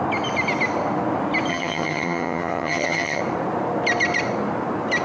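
A small bird calling: five short bursts of four or five quick chirps each, about one burst a second, over a steady low background noise.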